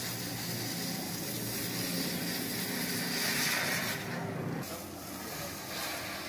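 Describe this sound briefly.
Oxy-fuel cutting torch hissing as it cuts through steel bolts, the hiss growing louder and sharper several times. An engine hums steadily underneath.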